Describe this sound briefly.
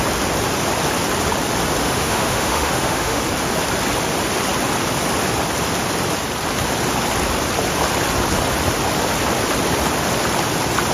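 Steady rush of a river flowing over rocks, an even, unbroken wash of water noise.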